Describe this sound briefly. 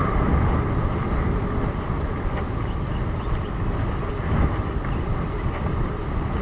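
Wind rushing over a handlebar-mounted camera on a moving road bike, with a steady low road rumble.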